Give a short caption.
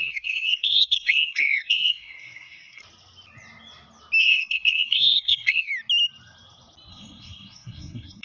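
Oriental magpie-robin singing in full voice.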